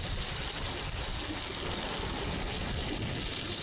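Sea waves breaking and washing against jetty rocks, a steady rushing wash of surf.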